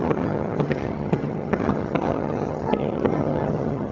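Fireworks going off: sharp bangs from aerial shells bursting, about two or three a second, over a continuous crackling rumble.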